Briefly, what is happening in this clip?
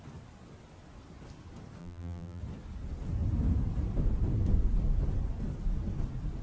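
Steady rain falling.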